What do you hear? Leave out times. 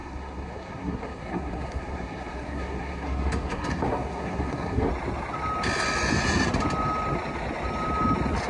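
Excavator's Cummins 6BT diesel engine running as the machine tracks under its own power.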